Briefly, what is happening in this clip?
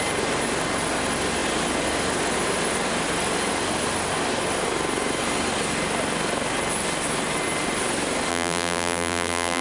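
A helicopter running steadily.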